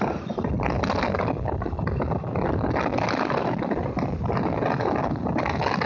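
Steady rushing noise of wind buffeting the microphone and road noise from a vehicle moving through city traffic, with no distinct horn or engine note standing out.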